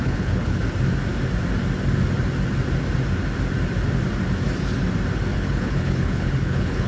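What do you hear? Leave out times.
Sounder MP40PH-3C diesel locomotive idling at a level crossing: a steady low rumble with an even hum, heard from inside a car.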